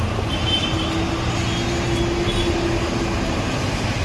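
Steady background noise with a low rumble and hiss, with a faint steady tone for a few seconds in the middle.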